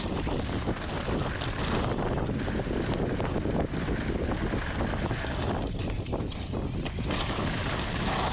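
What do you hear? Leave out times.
Wind buffeting a helmet-mounted camera's microphone together with knobby mountain-bike tyres running over loose, dusty gravel and rocks at speed down a downhill trail.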